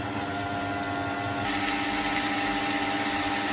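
Prawns frying in hot oil in a kadai, a steady sizzle that grows louder about one and a half seconds in, over a steady motor-like hum.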